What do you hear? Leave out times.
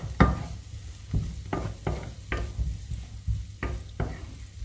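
Diced artichoke stems and leeks frying in a nonstick frying pan with a steady, quiet sizzle. A wooden spoon stirs them in irregular bouts, scraping and knocking against the pan.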